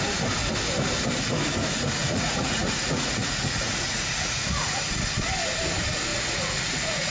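Steam locomotive blowing off steam with a steady hiss. Over the first half a regular low beat, about three a second, runs under the hiss and then dies away.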